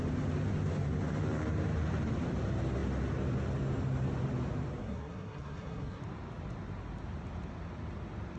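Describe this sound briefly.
City road traffic: a steady rumble of vehicle engines and tyres.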